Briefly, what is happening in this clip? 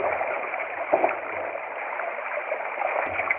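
Water rushing and splashing along a Laser dinghy's hull, heard from a camera on the foredeck, with scattered small knocks.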